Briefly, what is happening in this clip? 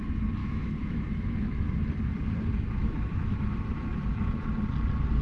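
Train running steadily.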